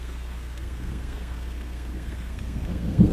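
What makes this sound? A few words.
thunder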